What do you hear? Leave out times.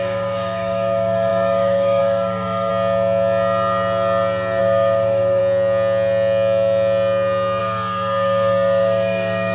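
Federal Signal Thunderbolt 1000T rotating outdoor warning siren sounding a steady wail during its monthly test, rising and falling in loudness as the horn turns.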